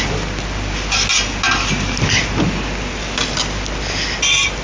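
Metal spatula and fork clinking and scraping against a pan while lifting leaf-wrapped pieces out of it, a handful of short separate clinks.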